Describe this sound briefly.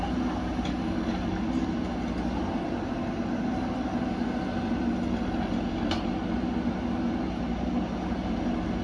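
Diesel engines of backhoe loaders running steadily under load while digging and loading dirt, with a couple of short metallic clinks.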